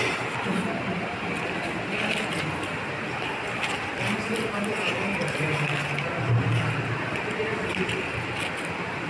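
Paper pages of a handwritten file being turned one after another, with repeated rustles and flaps of paper, under a steady background voice.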